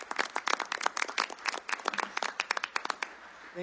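A small group of people clapping by hand, irregular claps that die away about three seconds in.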